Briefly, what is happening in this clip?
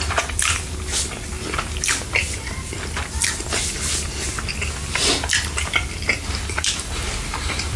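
Close-miked chewing of a mouthful of chicken fettuccine alfredo, with many short sharp mouth clicks and smacks at irregular intervals. A steady low hum runs underneath.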